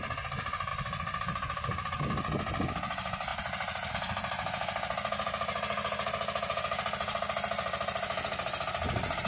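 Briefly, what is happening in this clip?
Walk-behind hand tractor's engine running steadily under load as it drags a plow through heavy soil.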